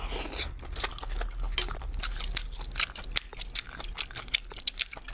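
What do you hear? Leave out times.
Close-up eating sounds.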